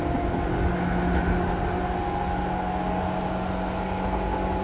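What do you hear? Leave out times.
Seibu 2000-series electric train under way, its traction motors and gears whining loudly in several steady tones that drift slowly up and down in pitch over a constant rumble of the wheels on the track.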